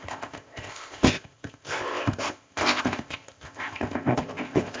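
Handling noise from opening a cardboard helmet box by hand, and from moving a cloth helmet bag: irregular rustling with a few sharp knocks, the loudest about a second and a half and two and a half seconds in.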